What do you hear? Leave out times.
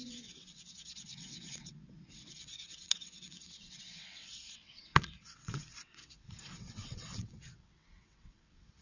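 Fine steel wool scrubbing a tarnished silver spoon with a metal-stripping paste: a faint, steady rubbing.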